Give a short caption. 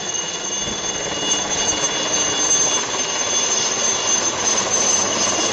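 Helicopter flying low overhead: its turbine gives a steady high whine over dense rotor and engine noise.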